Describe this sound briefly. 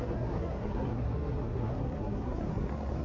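Steady low rumble of a motorcycle ride in city traffic: the bike's engine mixed with road and wind noise, with no breaks or sudden events.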